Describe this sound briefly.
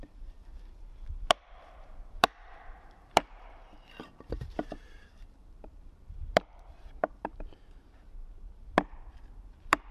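Hatchet chopping and splitting small pieces of wood on a log: about ten sharp wooden knocks at irregular intervals, with softer rustling between blows.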